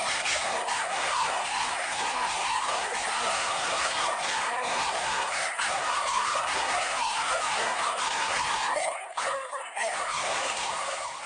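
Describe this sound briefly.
A chorus of shelter dogs in chain-link kennels, barking and yelping over one another in a constant loud din.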